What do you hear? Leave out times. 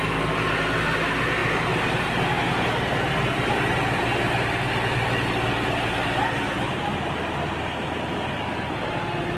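John Deere 5405 tractor's diesel engine running loudly and steadily.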